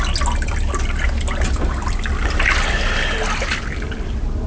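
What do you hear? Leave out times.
Pistol-grip hose spray nozzle rinsing shampoo out of a dog's coat in a grooming tub: a steady hiss of spraying and splashing water.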